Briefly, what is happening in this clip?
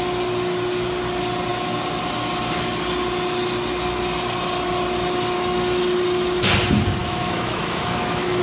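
American Baler 8043-H10-150 horizontal baler running: its electric motor and hydraulic pump give a steady hum with a whine. A few sharp knocks come through.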